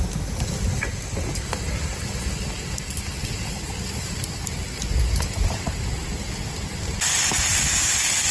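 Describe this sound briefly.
A low rumble with a few faint crackles from a wood fire.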